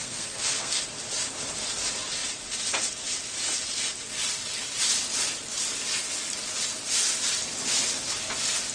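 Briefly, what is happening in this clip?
Raw meat frying in a frying pan on a gas burner.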